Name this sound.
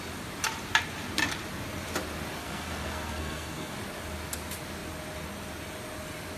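machinery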